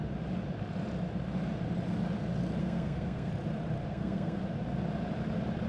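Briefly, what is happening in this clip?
Several go-kart OHV clone engines, single-cylinder four-strokes, running together in a steady drone as the pack circles at pace speed before the green flag. The drone grows slightly louder over the stretch.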